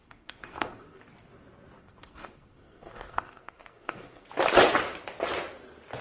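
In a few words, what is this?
footsteps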